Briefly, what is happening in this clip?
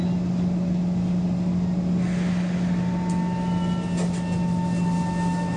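Singapore MRT train heard from inside the carriage, pulling away from the station.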